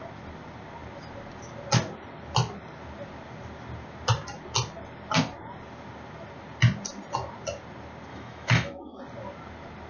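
Trading cards and packs being handled on a table: about ten sharp clicks and snaps at irregular spacing, the loudest near the end.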